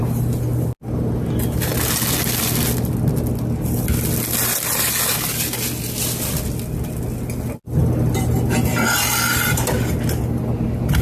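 A metal spatula scraping and clicking against a cast-iron skillet as a dry-cooking corn tortilla is lifted and turned, with a scraping stretch a little past the middle. A low steady hum runs underneath.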